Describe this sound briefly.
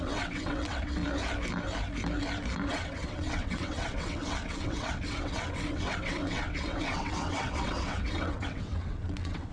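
Quick, uneven scraping strokes of a utensil against a cooking vessel.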